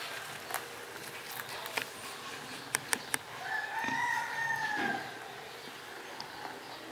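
Rabbit chewing a cannabis stalk, with three sharp crunches about two and a half seconds in. Right after, a single drawn-out animal call rises and then falls in pitch for about a second and a half.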